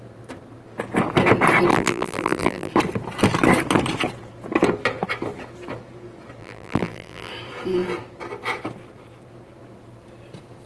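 A run of knocks, taps and light rattles from things being handled at the stove, busiest in the first half, with a few more near the end before it goes faint.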